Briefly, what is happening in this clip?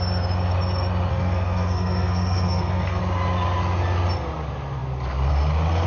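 Caterpillar D5 crawler dozer's diesel engine working hard while pushing brush.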